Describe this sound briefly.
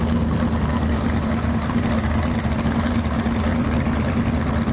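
Big-block Ford V8 of an Eliminator jet boat running steadily at low speed, a deep, even engine note with no change in revs.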